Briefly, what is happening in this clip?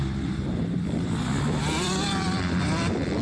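Motocross motorcycle engine running loud at high revs, its pitch rising and falling again and again as the throttle is worked.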